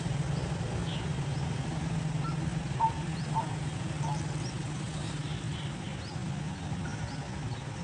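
Steady low hum with faint, scattered short bird chirps over it.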